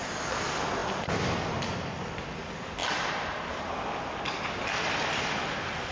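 Several sharp thuds of hockey pucks and sticks striking on an ice rink, the loudest about a second in and another just past the middle, over a steady hiss of skates and rink noise.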